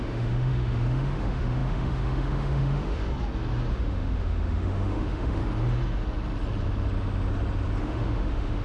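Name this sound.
truck engine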